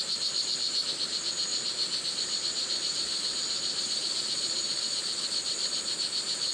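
A male frog calling for a mate: a rapid, even trill of about six pulses a second, clear at first, fainter in the middle and stronger again near the end. A steady high insect whine runs beneath it.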